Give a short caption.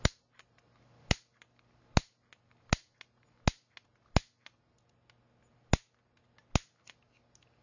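Piezo gas grill starter clicking, a sharp snap with each press as it fires a static discharge into a multimeter's input terminals.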